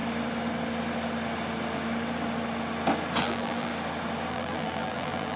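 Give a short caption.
Volvo EC160BLC tracked excavator's diesel engine running steadily under hydraulic load, with a constant hum.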